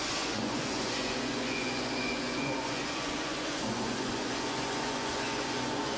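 A CNC vertical machining centre rough face-milling pre-hardened 1.2311 tool steel with an eight-insert 66 mm face mill at 950 rpm. It makes a steady cutting noise with a low, even hum under it.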